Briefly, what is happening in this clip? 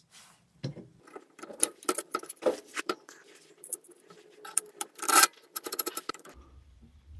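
Metal parts of an electric scooter's rear wheel assembly (wheel hub, washers, axle bolt and swing arm) clinking and knocking as they are handled and fitted together by hand. Scattered small clicks, with a few sharper knocks.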